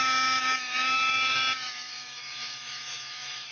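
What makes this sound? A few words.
rotary tool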